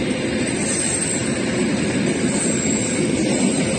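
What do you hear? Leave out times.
Passenger coaches of the Argo Wilis express train rolling past on the rails close by, a steady rumble of wheels on track.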